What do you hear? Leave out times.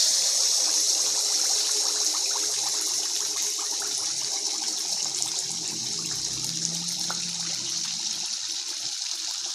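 Sweet rice-jaggery-banana batter sizzling as it deep-fries in hot oil, the hiss starting suddenly as the ladleful goes in and slowly easing off.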